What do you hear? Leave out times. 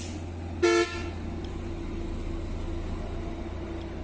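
Diesel engine of a heavy log-laden truck running steadily as it approaches slowly on a gravel road.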